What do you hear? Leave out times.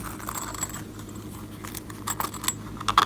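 A rubbery bunny-shaped zip pouch being handled and squeezed: soft rubbing and scattered small clicks.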